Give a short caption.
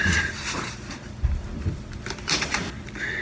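Cardboard packaging being handled and opened.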